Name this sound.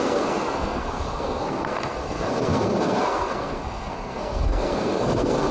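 sea waves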